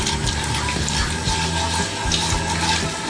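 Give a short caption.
Whole spices (panch phoron seeds, bay leaves, cinnamon, cardamom) sizzling and crackling in hot oil in a nonstick wok, with many small pops, while a wooden spatula stirs them around the pan.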